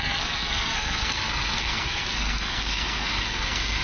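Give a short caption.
Slow traffic of small billboard trucks and cars driving past, with engines running and a steady low rumble.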